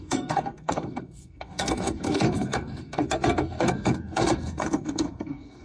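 Thin sheet-metal cover panel inside a Generac standby generator's enclosure being worked back into place by hand: a quick, irregular run of metal clanks, rattles and scrapes that stops about a second before the end.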